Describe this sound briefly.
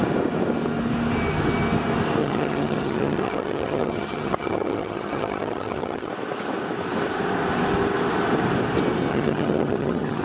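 Large crawler excavator's diesel engine and hydraulics working under load while digging and loading, a dense steady rumble whose pitch shifts as the machine works.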